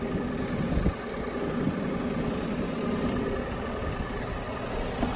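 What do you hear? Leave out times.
Boat engine idling steadily.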